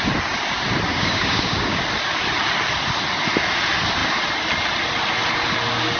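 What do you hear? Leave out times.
Steady rushing hiss of a large fountain's water jets spraying and falling back into the basin. Wind buffets the microphone throughout.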